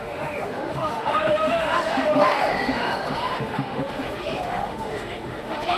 Salvador, Bahia, Brazil - Marijuana March
A peaceful legalise marijuana march in Salvador, Brazil
1 June, 16:20